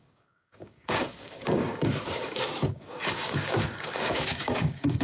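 Plastic building-block pieces and their cardboard packaging being handled, starting about a second in: a run of irregular clicks, taps and light knocks.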